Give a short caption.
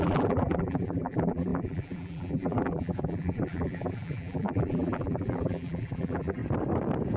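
Wind buffeting the microphone over a steady low rumble, in uneven gusts.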